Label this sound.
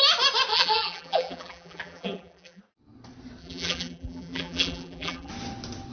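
baby laughter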